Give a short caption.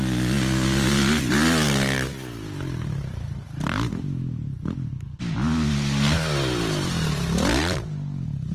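A 450cc four-stroke motocross bike ridden hard at full throttle.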